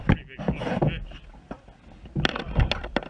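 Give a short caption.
Irregular knocks and scrapes as a landing net and fishing rod are handled against a kayak, over wind rumbling on the microphone.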